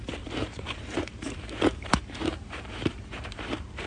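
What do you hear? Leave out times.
Packed snow being bitten and chewed close to the microphone.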